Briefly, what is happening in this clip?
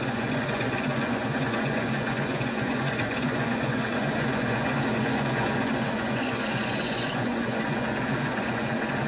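Milling machine spindle running steadily as a drill bores a cross hole into a small metal block.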